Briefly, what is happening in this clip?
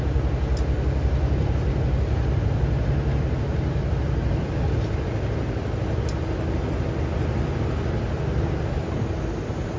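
Road and engine noise inside a vehicle's cabin while it drives at highway speed: a steady low rumble with tyre hiss.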